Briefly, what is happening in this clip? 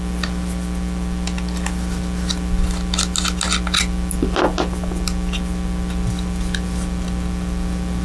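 Small handheld power drill running with a steady high whine as it bores out the hole in the bottom of an ejection charge cup one size larger.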